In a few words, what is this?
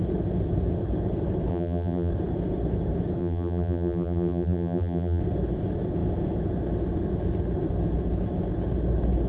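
car engine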